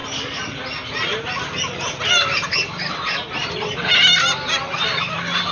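Many chickens clucking, with one louder call about three and a half seconds in.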